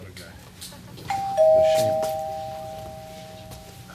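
Two-note ding-dong doorbell chime: a higher note about half a second in, then a lower one a quarter second later, both ringing on and fading slowly over the next two seconds.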